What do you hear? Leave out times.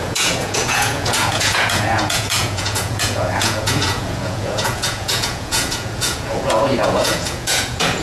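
Xiangqi pieces clacking.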